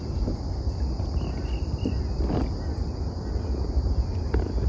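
Steady high-pitched drone of an insect chorus from the mangroves, over a low rumble of wind on the microphone, with a few faint knocks.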